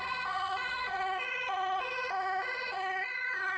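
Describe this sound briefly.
Several Dutch emergency-vehicle two-tone sirens sounding at once, each switching back and forth between a high and a low note, out of step with one another. They mark vehicles driving under priority 1, with lights and sirens.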